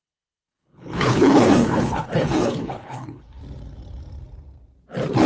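A lion roaring twice, as in a film's opening studio-logo roar: a long roar starting about half a second in that dies away, then a second roar near the end.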